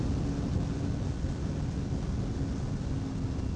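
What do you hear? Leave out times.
Wind rushing over the camera microphone at riding speed, with the Yamaha YZF600R sport bike's inline-four engine holding a steady drone underneath.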